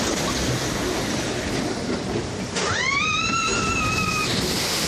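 Log flume boat running down its drop with rushing noise; about three seconds in a rider lets out one long, high scream, and near the end the boat hits the water with a splash.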